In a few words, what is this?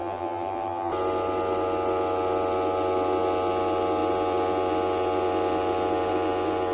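fan motor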